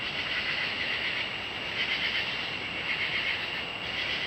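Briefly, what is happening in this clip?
Night-calling insects in chorus.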